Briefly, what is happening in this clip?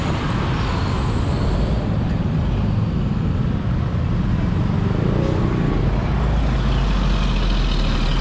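Road traffic heard from a moving motorbike: a steady mix of engine and road noise.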